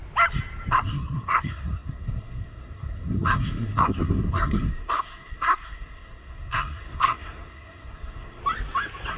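An animal calling: about a dozen short, pitched calls in four groups of two to five, a call every half second or so within a group.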